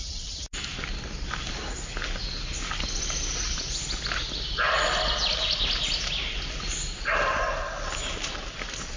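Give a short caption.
Woodland ambience: songbirds calling now and then, over a steady low rumble.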